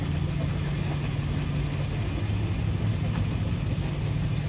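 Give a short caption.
Steady low hum of slow-moving vehicle engines as the flower-covered parade floats and an escort pickup truck pass.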